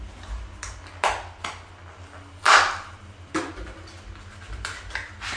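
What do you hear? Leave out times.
Hands opening a small product box: scattered short rustles and taps.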